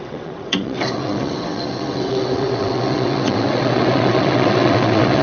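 GE 9,900 BTU window air conditioner switched back on with two clicks about half a second in, then its compressor hums and its fans spin up, the noise growing steadily louder. It is restarting after its compressor cut out from overheating, with no room for its hot condenser air to escape.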